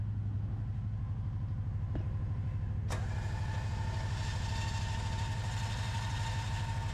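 Kawasaki Teryx4 800's V-twin engine idling just after starting. About three seconds in, a click and a steady whine as the Warn ProVantage winch motor starts reeling the new rope onto its drum.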